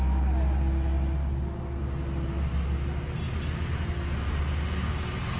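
A heavy truck's diesel engine pulls hard up a loose dirt road close by, a loud, steady low rumble. About one and a half seconds in, it gives way to a quieter, more distant engine as a bus comes along the same dirt track.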